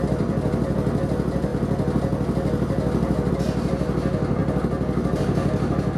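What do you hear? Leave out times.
Custom Yamaha Majesty 250 big scooter's single-cylinder four-stroke engine idling steadily with a lumpy exhaust pulse.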